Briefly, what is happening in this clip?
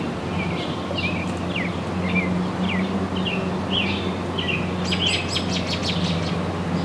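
Wild birds chirping and calling throughout.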